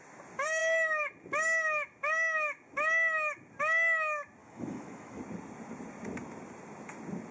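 Indian peafowl (peacock) giving five loud calls in quick succession, each about half a second long and arching up and then down in pitch.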